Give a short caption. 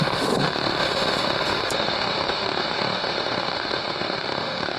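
Steady television-static hiss and crackle played over the arena sound system.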